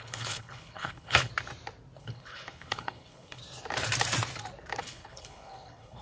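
Handling noise as the camera is repositioned over a workbench: scattered light clicks and taps, the sharpest about a second in, and a longer rustle around three and a half seconds in.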